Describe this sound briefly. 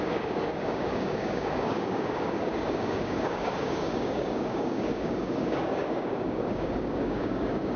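New York City subway train in an underground station: a loud, steady rumble.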